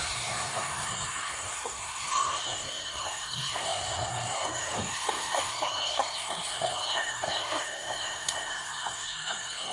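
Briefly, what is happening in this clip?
Hydraulic pump and valves of a radio-controlled Kobelco SK200 excavator model whining while it digs and swings. The pitch steps and bends up and down as the boom, arm and bucket move.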